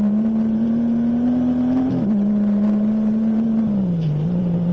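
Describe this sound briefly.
2005 Honda Goldwing GL1800's flat-six engine pulling the bike up through the gears.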